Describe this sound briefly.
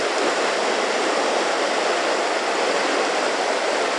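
River water rushing over rocks in a riffle.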